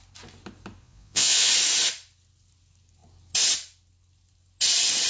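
Three hissing blasts of spray washing a carbon-fouled engine valve. The first and last blasts are longer and the middle one is short.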